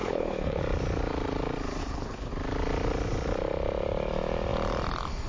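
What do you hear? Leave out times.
Snow bike's dirt-bike engine running under throttle.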